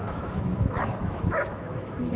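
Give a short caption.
Working dog barking repeatedly and irregularly at a protection helper, as in a hold-and-bark or guarding exercise.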